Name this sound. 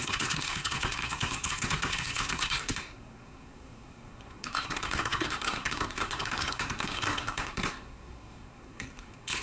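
mechanical keyboard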